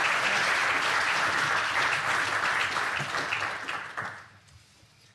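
Audience applauding in a lecture theatre, a dense steady clapping that dies away about four seconds in.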